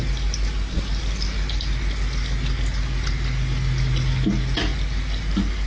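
Eggs frying in hot oil in a pan: a faint sizzle with scattered small crackles over a steady low hum. Two sharp clicks come about four and a half seconds in.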